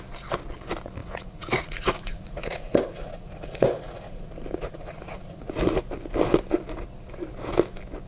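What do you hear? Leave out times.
Biting into and chewing a slab of matcha-powdered ice, close to the microphone: continuous crunching and crackling, with a few sharp, louder crunches standing out.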